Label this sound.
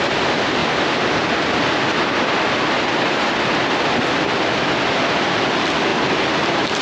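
stream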